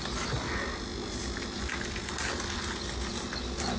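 A few light, sharp clicks and taps about halfway through, over a faint steady background of insect hum.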